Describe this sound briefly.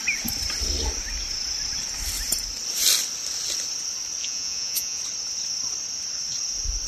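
Steady high-pitched drone of insects.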